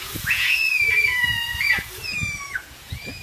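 High-pitched squeals from young children playing in a lawn sprinkler: a long held shriek, then a shorter one about two and a half seconds in, and another starting near the end.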